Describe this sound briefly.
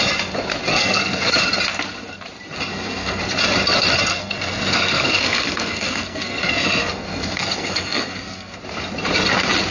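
Caterpillar 550 harvester's engine and hydraulics running steadily as its Fabtek four-roller head feeds a 32-inch spruce stem through, with a continual crunching and cracking of limbs being stripped and broken off the trunk.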